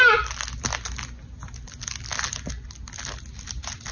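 Scattered soft crinkling and rustling as squirrel monkeys paw and tug at crinkly baby toys.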